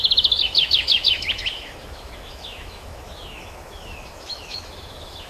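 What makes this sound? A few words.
songbird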